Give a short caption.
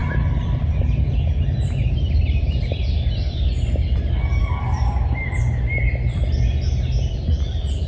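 Several songbirds singing in wet bog woodland.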